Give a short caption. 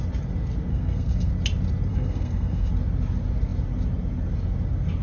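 Steady low rumble of a ship's machinery, with a faint steady hum above it and a few small clicks.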